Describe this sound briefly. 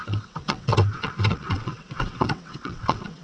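Irregular clicks and knocks of a screwdriver and hard plastic parts as screws are taken out of an S550 Mustang headlight housing, some with a dull thud beneath.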